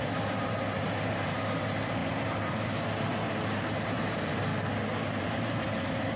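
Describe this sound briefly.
Heavy harvesting machine, likely a combine harvester, with its engine running steadily.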